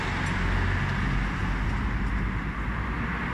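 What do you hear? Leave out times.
Steady rushing noise of air-conditioning units running in a large hall, with a low rumble underneath.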